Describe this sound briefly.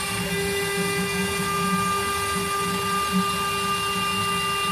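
Homemade CNC router carving a relief into wood: the spindle and engraving bit run with a steady high whine, over a fluttering low hum from the machine.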